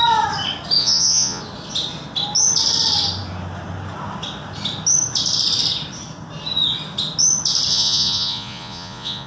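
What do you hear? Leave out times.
Horsfield's bush lark (branjangan) of the parva race singing: a long run of short, high, varied phrases broken by fast rattling trills.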